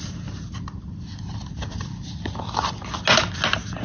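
Soft handling of a bundle of folded paper pages, then a sudden short, loud rustle of the paper about three seconds in as the pages are opened out and pressed flat.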